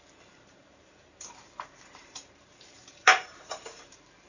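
Sliced onion being dropped by hand into a metal bowl of cut potatoes and tomatoes: a few light knocks against the bowl, with one sharp clink about three seconds in.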